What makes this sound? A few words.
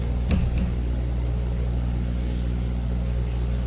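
hum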